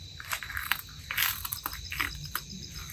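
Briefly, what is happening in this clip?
A cat chewing capelin fish, with irregular short crunching clicks, over steady pulsing chirps of crickets.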